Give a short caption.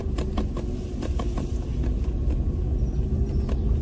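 Inside the cabin of a Maruti Suzuki S-Presso with its three-cylinder petrol engine running steadily while driving over a rutted dirt road, under a heavy low rumble.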